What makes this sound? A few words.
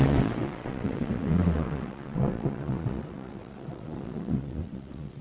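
thunder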